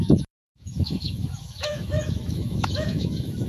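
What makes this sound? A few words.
birds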